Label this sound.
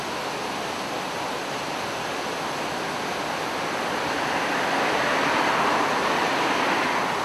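river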